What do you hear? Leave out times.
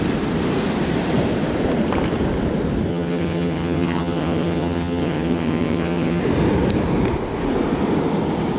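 Heavy surf breaking and washing up a sandy beach in a steady rush, mixed with wind buffeting the microphone.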